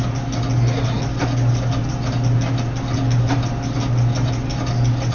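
A small machine running: a steady low hum with fast, light ticking over it.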